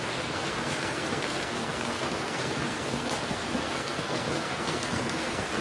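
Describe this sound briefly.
Steady rain falling, an even hiss with scattered drops ticking through it.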